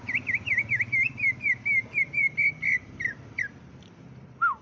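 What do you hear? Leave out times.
Male cucak ijo (green leafbird) singing in full voice.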